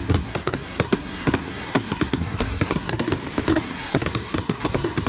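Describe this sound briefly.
Aerial fireworks going off in a rapid barrage.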